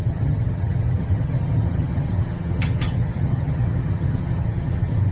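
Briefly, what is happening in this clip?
A boat's diesel engine running with a steady low hum.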